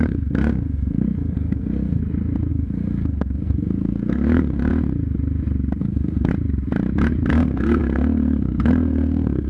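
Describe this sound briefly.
Engine of a Yamaha Raptor 700 sport ATV running on a dirt trail, its pitch rising and falling as the throttle opens and closes. Frequent short clattering knocks and rattles from the machine jolting over bumps and roots.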